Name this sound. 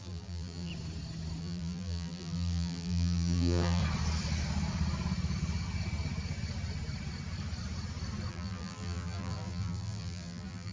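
vehicle engine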